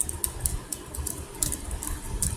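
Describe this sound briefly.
Computer keyboard typing.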